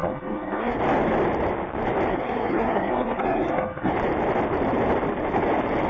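Loud, steady rushing and scraping of a johnboat hull sliding over a snowy, slushy road as it is towed, with wind buffeting the microphone.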